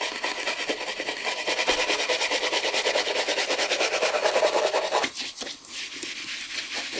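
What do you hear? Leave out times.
Fingers rubbing shoe polish into the toe cap of a black leather shoe to raise a shine.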